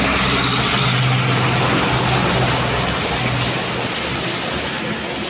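A cargo truck passing on a wet road: its engine's low, steady hum is strongest for the first few seconds, then fades as it moves away. A continuous hiss of rain and tyres on wet asphalt runs underneath.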